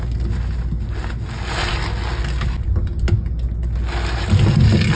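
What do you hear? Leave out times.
Lime Ajax powder cleanser and crumbled powder sprinkled and dropped onto two scrub sponges in a stainless steel sink, with scattered patter and taps.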